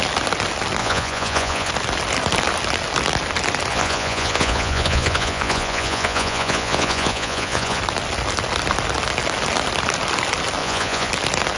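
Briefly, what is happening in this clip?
Steady rain falling on a tent, heard from inside: a dense, even patter with many sharp taps of single drops striking the fabric.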